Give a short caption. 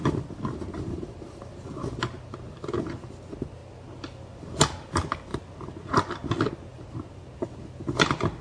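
Two young whitetail bucks sparring in snow.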